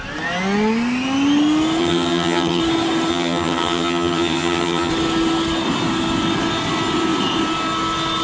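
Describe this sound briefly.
Shop vacuum running with its hose working in an engine bay.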